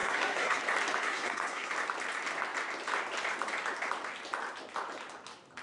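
Audience applauding, many claps at once, dying away over the last couple of seconds.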